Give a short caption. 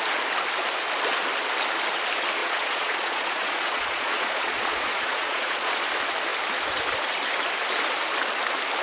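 Shallow stream running fast over stones and gravel, a steady, even rushing and babbling of water.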